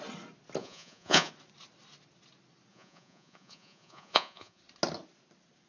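A handheld hole punch snapping through paper cards about four times, the loudest stroke about a second in and two more near the end. Paper rustles between the strokes.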